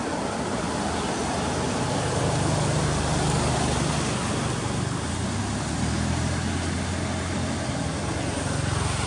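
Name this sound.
vehicle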